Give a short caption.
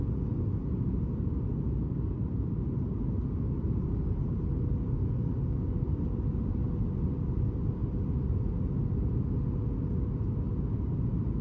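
Cabin noise inside a Boeing 737 MAX 8 in flight: a steady low rumble of airflow and the CFM LEAP-1B engines, with a faint steady hum above it.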